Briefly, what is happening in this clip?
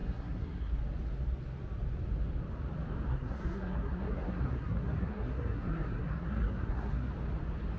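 Steady low rumble of city background noise, with no single event standing out.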